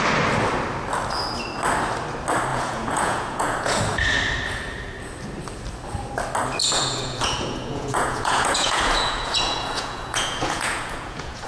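Table tennis rally: the ball clicking sharply off the bats and the table in quick, irregular hits, with brief high squeaks of shoes on the court floor. A loud knock opens it, and another comes near the end.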